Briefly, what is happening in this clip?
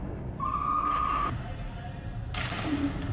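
Live inline hockey game sound in a hall: repeated sharp clacks and thuds of sticks and puck hitting the wooden floor and boards, over the rumble of skate wheels, with players' voices calling out and a few brief high-pitched chirps.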